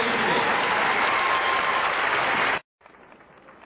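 Audience applauding, a dense steady clatter of many hands. It cuts off abruptly about three quarters of the way through, giving way to a much quieter background with faint light taps.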